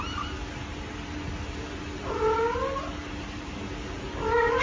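A young kitten mewing: a short high squeak, then two rising-and-falling meows a couple of seconds apart, the last the loudest.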